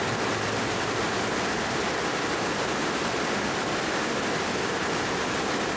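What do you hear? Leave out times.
Steady rush of river water running over a rocky riffle, starting abruptly just after the opening.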